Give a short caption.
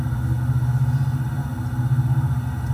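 HO scale model train running on the layout: a steady low hum with a fast, fine flutter.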